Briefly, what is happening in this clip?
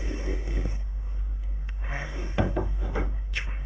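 Drinking a carbonated energy drink (Red Bull) from an aluminium can.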